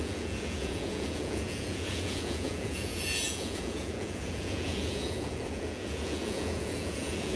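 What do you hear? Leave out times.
Long freight train of covered hoppers and tank cars rolling past close by: a loud, steady rumble of steel wheels on rail, broken by short clicks as wheels pass over rail joints.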